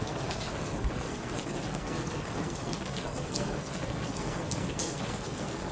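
Steady rain falling: an even hiss with scattered sharper drop taps.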